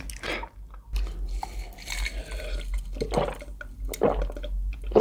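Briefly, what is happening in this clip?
Close-miked chewing and crunching with wet, sticky mouth sounds as a cheese-sauce-coated bite of food is eaten.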